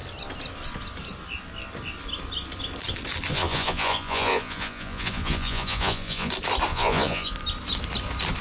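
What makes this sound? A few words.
knife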